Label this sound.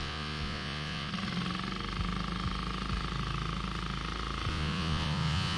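outboard motor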